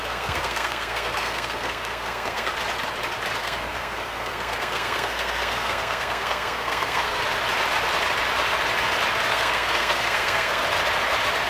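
Tenshodo HO-scale model of a JR 185 series electric train running past along the track: a steady rolling, whirring noise from the model's wheels on the rails and its drive, growing a little louder from about halfway through.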